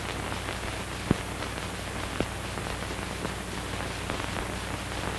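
Steady hiss and low hum of an old optical film soundtrack, with a few isolated crackles.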